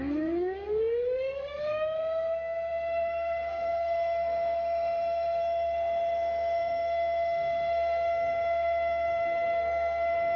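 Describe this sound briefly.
Federal Signal Thunderbeam/RSH-10 outdoor warning siren.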